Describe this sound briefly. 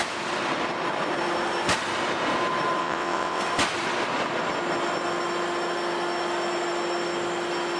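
A 10-ton electro-hydraulic closed-die forging hammer strikes a hot flange blank with seven sharp blows.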